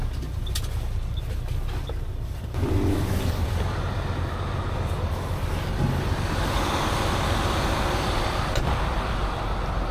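Tow truck engine running with a steady low rumble; about two and a half seconds in it gets louder and a broad hiss joins it.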